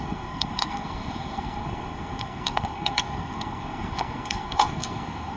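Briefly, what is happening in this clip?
Light metallic clinks and clicks from a red camping lantern being handled on its hanging chain.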